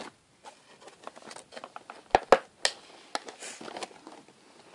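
A doll's cardboard box with a clear plastic window being handled and opened: crinkling, scraping and tapping, with three sharp clicks a little past halfway.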